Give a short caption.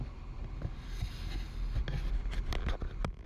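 Jet boat engine running steadily, a continuous low rumble, with wind buffeting the microphone.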